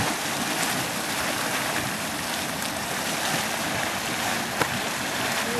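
Boiling mud pool of Yellowstone's Mud Volcano, churning and venting steam: a steady hiss with low, irregular gurgling underneath. A single sharp click comes near the end.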